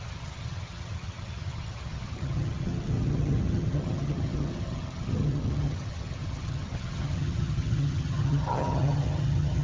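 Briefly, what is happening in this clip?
Steady rain with thunder rumbling.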